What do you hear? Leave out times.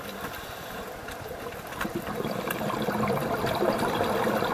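Scuba diver breathing through a regulator underwater.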